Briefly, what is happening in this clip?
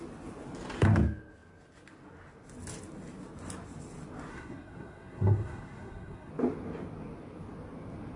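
Handling noise: a few sharp knocks and thumps.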